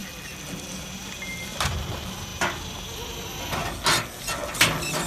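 Scale RC rock crawlers' electric motors whirring as the trucks climb over rusted car bodies, with a few sharp knocks on the metal, the loudest near the end.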